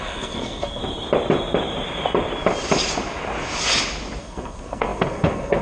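Fireworks going off: irregular sharp bangs and pops, coming thicker near the end, with a thin high whistle fading out about halfway through.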